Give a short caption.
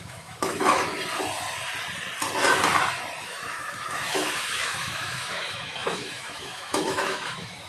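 A spatula stirring potatoes and fenugreek leaves frying in a kadhai: repeated scrapes against the pan.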